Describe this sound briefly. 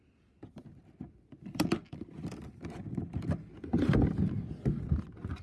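Cardboard toy box being worked open by hand: scraping, rustling and clicking of cardboard and plastic packaging.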